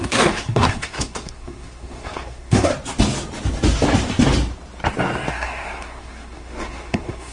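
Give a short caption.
Irregular knocks, clicks and crinkling from cardboard hobby boxes and their plastic wrap being handled, with some indistinct low talk.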